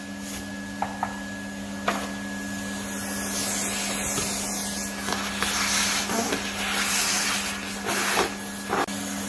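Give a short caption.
Numatic Hetty cylinder vacuum cleaner running steadily, a hum with a rushing hiss of suction.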